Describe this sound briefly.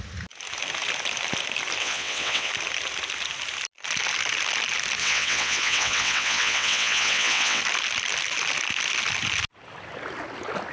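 Flowing floodwater.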